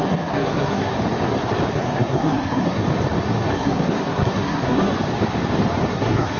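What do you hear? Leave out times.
Passenger train running along the track, heard from inside the coach: a steady, loud rumble of wheels and carriage.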